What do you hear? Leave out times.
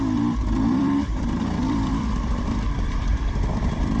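Off-road motorcycle engine running under constant throttle changes: its note rises and falls again and again as it is ridden over rough ground, with a heavy low rumble.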